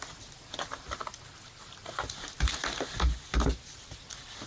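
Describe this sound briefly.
A cat wrestling a plush toy hung on a string, inside a plastic laundry basket: irregular clusters of soft thumps and taps as its paws and body knock against the plastic. They come in three bouts, with quiet between.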